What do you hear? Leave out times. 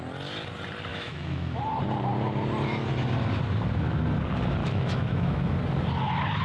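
A drift car's engine revving hard as it slides through a corner, with tyres squealing.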